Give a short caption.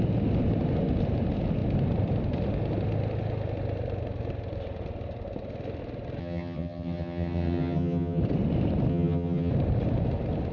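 Motorcycle engine running under a dense low rumble while riding a gravel road.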